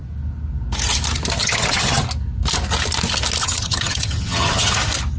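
Aluminium foil crinkling and rustling in bursts as it is unwrapped from around a resting steak, starting about half a second in.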